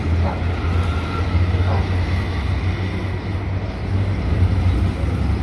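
Distant jet airliner's engines running: a steady low rumble with a faint high whine above it.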